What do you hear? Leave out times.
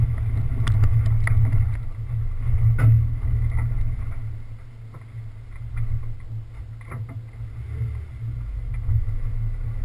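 Muffled low rumble of an off-road 4x4 driving a rough dirt trail, picked up by a hood-mounted camera: engine and buffeting drone with scattered knocks and clicks from the bumps and stones.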